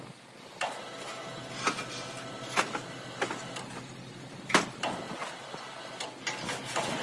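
Irregular knocks and clanks about once a second, several with a short metallic ring after them, over a steady low hum: metal roof tile sheets being handled.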